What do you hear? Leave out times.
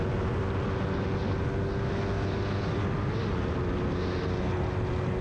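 Motorcycle engine running hard at a steady high speed, its pitch creeping slowly upward, with wind rushing over the microphone.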